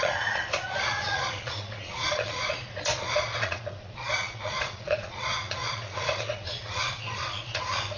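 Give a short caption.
Chopsticks clicking and scraping against a glass jar and a plate in many short, sharp ticks throughout. Domestic fowl cluck and call now and then in the background, over a steady low hum.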